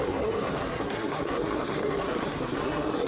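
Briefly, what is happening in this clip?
A motor vehicle's engine running steadily while travelling along a rough dirt and gravel road.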